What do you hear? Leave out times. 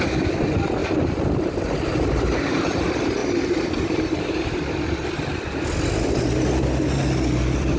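Road traffic passing close by: cars and buses running with engine hum and tyre noise.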